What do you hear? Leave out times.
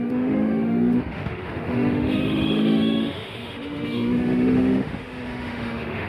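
Modified Bajaj Pulsar RS200's single-cylinder engine revving hard.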